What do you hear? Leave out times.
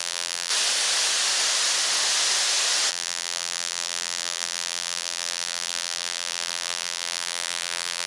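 Waterfall pouring down a rock face into a creek, running full and muddy with rainwater: a steady, even rush of falling water with no let-up.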